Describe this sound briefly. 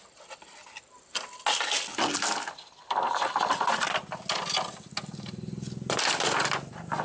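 Irregular crunching and scraping knocks, as of hard material being handled or broken.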